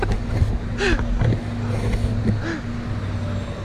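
Steady low engine rumble of a bus idling at the curb, with downtown street traffic around it.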